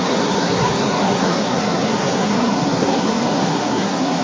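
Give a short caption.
Light aircraft's engine and propeller running at steady cruise in flight, heard from inside the cabin: an even drone with a steady low hum and no change in pitch.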